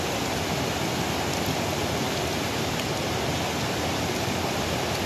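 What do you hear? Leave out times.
Rushing woodland stream tumbling over rocks, a steady loud rush of water. It changes level abruptly several times as the recording cuts from one take to the next.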